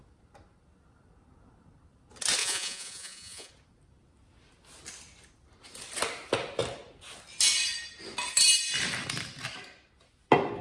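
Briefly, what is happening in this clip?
Hand work with wooden boards and a steel tape measure: a string of separate rattles, scrapes and knocks as the boards are handled and fitted and the tape is pulled out and let back.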